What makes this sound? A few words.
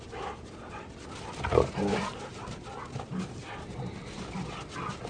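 dog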